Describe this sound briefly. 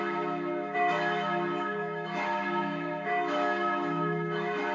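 Steel church bells from the Bochumer Verein, cast in 1921, swinging and ringing together as a full peal, the strokes overlapping irregularly over a sustained hum. Only the d¹ and f¹ bells of the h°–d¹–f¹ diminished-triad peal ring, because the h° bell is not yet allowed to ring on its new motor; the uploader says the f¹ keeps dropping strokes since the restoration.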